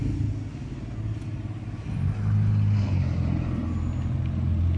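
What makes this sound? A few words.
engine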